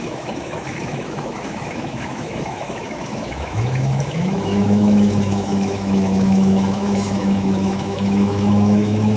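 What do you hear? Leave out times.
Shallow mountain stream running steadily over rocks.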